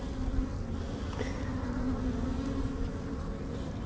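A large honeybee colony buzzing in an opened brood box: a steady, even hum of many bees.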